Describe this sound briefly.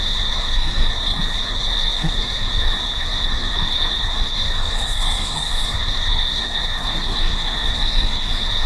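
Insects trilling in a steady high-pitched chorus.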